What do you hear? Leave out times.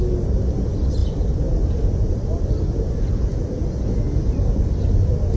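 Steady low rumble of outdoor ambience on an open tennis court between points, with a few faint light knocks.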